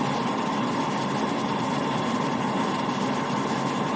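Steady flight-deck noise of an airliner on approach: a constant hum of engines and airflow with a thin steady high tone over it.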